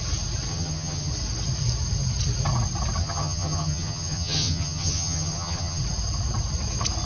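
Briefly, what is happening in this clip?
Steady high-pitched drone of forest insects, an unbroken chorus at two close pitches, over a low rumble, with a few faint clicks.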